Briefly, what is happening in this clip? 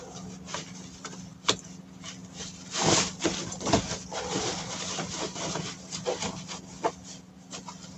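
Knit fabric rustling and rubbing as a sewn piece is handled and turned right side out, in irregular swishes, over a steady low hum.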